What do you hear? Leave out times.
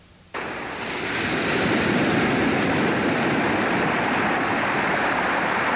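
Sea surf breaking against a rocky shore.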